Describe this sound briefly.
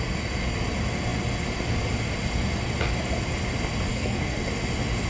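TIG welding arc on a carbon steel pipe root pass at about 100 amps.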